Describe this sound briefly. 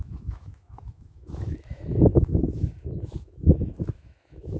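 Wind gusting on the microphone in three long rumbling surges, with footsteps on grass and rough ground between them.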